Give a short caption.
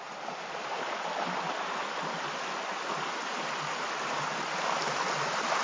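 Creek water running over rocks and through a low concrete weir.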